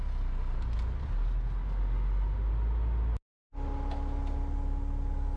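Kenworth concrete mixer truck's diesel engine running steadily, a deep rumble heard from the cab, broken by a brief silence a little past halfway.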